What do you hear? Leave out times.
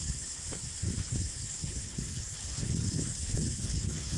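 Hoes chopping into soil in short dull thuds, among irregular low rumbling from wind on the microphone, over a steady high hiss.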